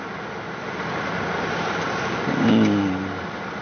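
Steady running noise of a car with its air conditioning on, heard from inside the cabin. About two and a half seconds in, a brief louder pitched sound rises over it for under a second.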